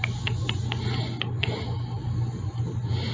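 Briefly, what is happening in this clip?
Cat crunching a treat from a hand.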